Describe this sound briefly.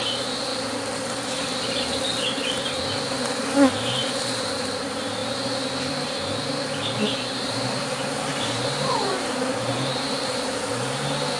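Swarm of honeybees buzzing steadily in flight around a hollow-log hive as a colony is shaken from a sack to the entrance, single bees buzzing close past now and then.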